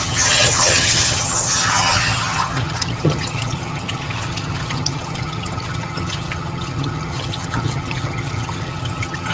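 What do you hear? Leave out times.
Water running from a salon shampoo-bowl sprayer onto wet hair and splashing into the basin as the hair is rinsed.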